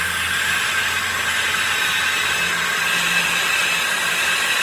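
Electric heat gun running with a steady blowing whir, heating a heat-shrink butt connector to shrink it onto the wire.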